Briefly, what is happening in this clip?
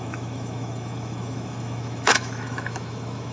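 Nylon gill net being handled while a fish is picked out of it in a wooden boat, with faint scattered rustles and ticks over a steady low hum and the chirring of night insects.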